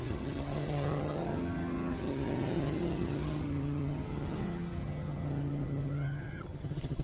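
Supermoto motorcycle engine revving up for about two seconds, then its pitch falls slowly over the next few seconds as the throttle comes off, with a steady rush of wind and road noise. Near the end the sound turns muffled, leaving a low drone.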